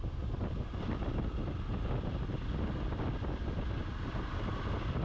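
Motorcycle under way, its engine running steadily beneath heavy wind buffeting on the camera microphone.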